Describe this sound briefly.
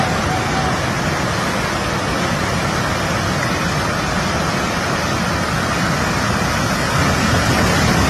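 Tsunami floodwater rushing through a street and waves breaking over a seawall, a continuous heavy wash of water with wind rumbling on the microphone.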